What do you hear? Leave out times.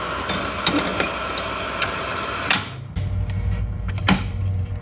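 Handheld gas torch flame hissing.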